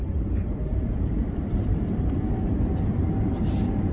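Airbus A321 on the runway, heard inside the cabin: a loud, steady rumble of engines and rolling wheels, with a faint whine that rises slightly in pitch.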